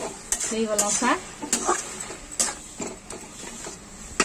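Flat spatula scraping and stirring cooked greens and pumpkin in a metal kadai, in repeated short, irregular strokes.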